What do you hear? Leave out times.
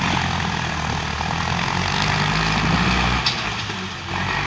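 Diesel farm tractor pulling a disc harrow through tilled soil, its engine working under load and swelling louder several times.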